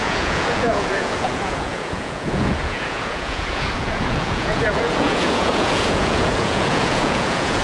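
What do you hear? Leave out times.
Ocean waves breaking and washing over the boulders of a rock jetty, a steady surf that swells and eases, with wind buffeting the microphone.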